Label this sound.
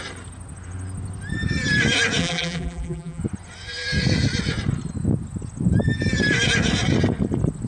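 horse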